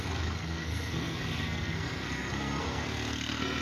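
Motor vehicle engines running in road traffic, a steady low engine drone. Near the end an engine note rises as a three-wheeler passes close by.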